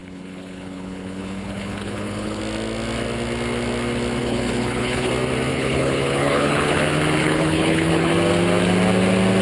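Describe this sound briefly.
Ultralight trike's pusher engine throttling up for takeoff.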